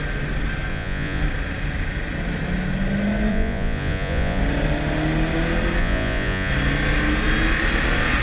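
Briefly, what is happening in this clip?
BMW E36 328is straight-six heard from inside the cabin, accelerating hard through the gears.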